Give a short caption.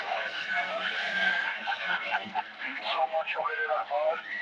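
Voice transmissions on AM CB channel 17, coming through the Ranger 2995DX base station's speaker with static and hiss and too garbled to make out words.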